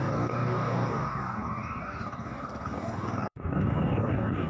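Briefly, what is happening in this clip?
Engine and road noise heard from inside an open passenger vehicle moving along a highway.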